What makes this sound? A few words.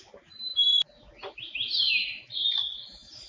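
songbird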